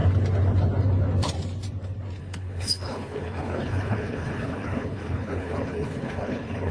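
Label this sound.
vehicle engine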